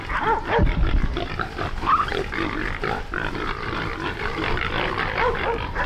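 Feral hog squealing and grunting loudly and without a break.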